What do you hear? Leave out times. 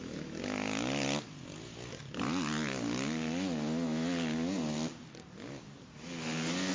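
Enduro motorcycle engines revving hard again and again, the pitch rising and falling with each burst of throttle and gear change.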